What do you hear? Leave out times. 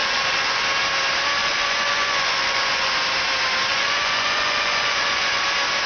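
Brushless motors and 3-inch props of a micro FPV quadcopter (HGLRC 1104 7500kv motors, Gemfan 3018 props) whining steadily in flight over a steady hiss.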